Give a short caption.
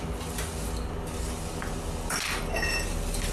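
Small tool tapping and scraping against a handheld wooden board in light, scattered taps.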